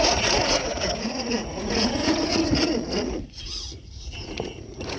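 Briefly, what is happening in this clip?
1/10 scale RGT EX86120 rock crawler's electric motor and gearbox whining, the pitch wandering up and down with the throttle, with scattered knocks and scrapes as it crawls over rocks.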